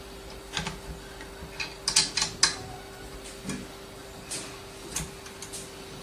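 Metal parts of a microscope boom stand clicking and knocking as the arm and focus mount are handled and positioned, with a quick cluster of sharp clicks about two seconds in and scattered single clicks after. A faint steady hum lies underneath.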